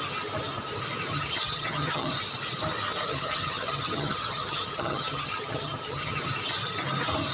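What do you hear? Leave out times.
Puri deep-frying in hot oil in a kadhai.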